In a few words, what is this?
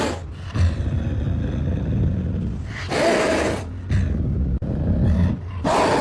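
caracal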